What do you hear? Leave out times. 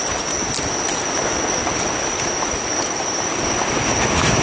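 A dog chewing cane grass.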